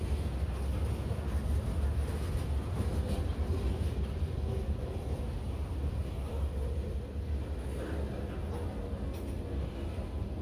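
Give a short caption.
Freight train cars (tank cars, boxcars and covered hoppers) rolling past close by: a steady, heavy rumble of steel wheels on rail with occasional clacks over the rail joints.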